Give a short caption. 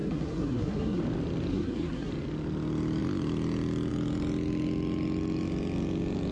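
Suzuki SV650's V-twin engine running under way, with steady wind rush over the microphone.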